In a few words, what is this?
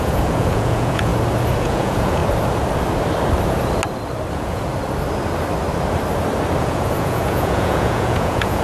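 wind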